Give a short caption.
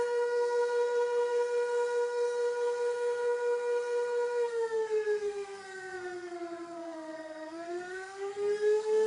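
Sentry 16V1T-B outdoor warning siren sounding the Attack signal with a single tone.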